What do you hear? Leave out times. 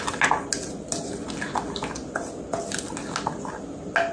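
Wooden spoon stirring a thick, wet chili-powder seasoning paste in a glass bowl: soft sticky squelches and light irregular taps of the spoon against the glass.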